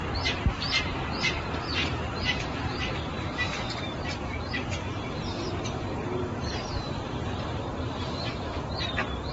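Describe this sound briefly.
Crows cawing in mobbing calls at hawks overhead.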